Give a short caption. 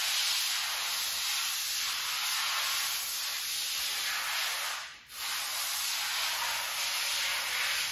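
Plastic protective film crinkling as it is handled on the supercharger.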